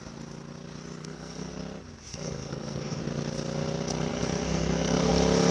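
A motor vehicle's engine approaching, its hum growing steadily louder over the last few seconds and rising slightly in pitch.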